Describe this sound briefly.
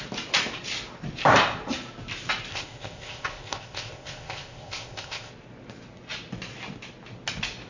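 A Saint Bernard puppy and Labrador retrievers playing with rubber Kong toys on a hardwood floor: scattered clicks and knocks from claws and toys, mixed with dog noises.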